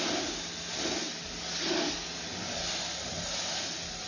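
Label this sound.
pressure washer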